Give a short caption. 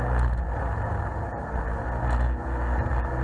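Jet boat running at speed up a river, its engine droning steadily under rushing water and hull noise.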